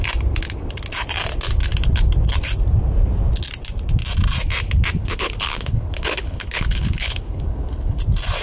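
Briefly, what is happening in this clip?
Adhesive tape being pulled off the roll and wound around a wooden crossbar to lash it to the shelter poles, in many short raspy pulls that come in clusters.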